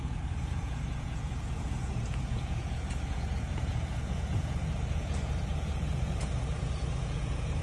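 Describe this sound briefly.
An engine idling with a steady low rumble, with a few faint clicks and taps over it.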